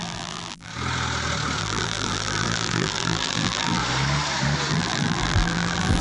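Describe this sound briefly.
Four-wheel-drive vehicle's engine running while driving off-road, its pitch rising and falling, under a loud, steady rushing noise.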